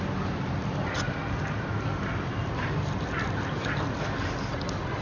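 Kitchen knife slicing sturgeon pieces on a wooden chopping block, with a few sharp taps of the blade on the wood. A steady low hum and short high chirps run underneath.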